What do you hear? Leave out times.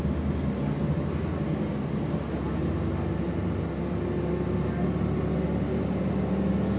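Engine drone and road noise of a MAZ-105 city bus under way, heard from inside the passenger cabin, steady throughout with faint light clicks.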